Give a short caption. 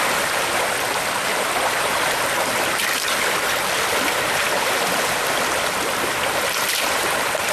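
A stream runs steadily.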